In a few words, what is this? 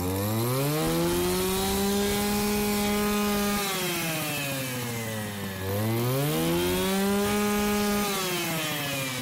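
brush cutter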